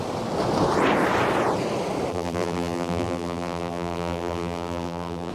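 Sea waves washing in; one wave surges up and subsides between about a half and one and a half seconds in.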